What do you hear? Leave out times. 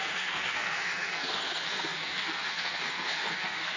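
Waterfall pouring over rocks: a steady, even rush of water.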